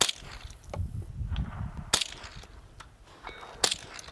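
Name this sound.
rifle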